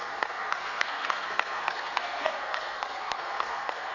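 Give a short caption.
Arena crowd applauding steadily, with many sharp individual claps standing out.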